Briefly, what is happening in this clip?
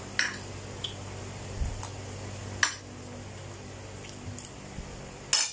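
Scattered sharp clinks and taps of dishes and cutlery while eating.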